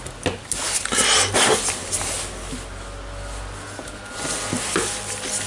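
Handling noise from desoldering a wire off a drill motor. A sharp click at the start and another about half a second in, a brief loud scrape about one and a half seconds in, and a lighter click near the end, as the soldering iron and the plastic drill housing are moved and knocked about.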